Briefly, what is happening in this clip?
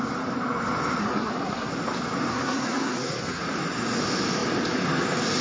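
Seoul Subway Line 5 train approaching through the tunnel, its running noise growing steadily louder as it nears.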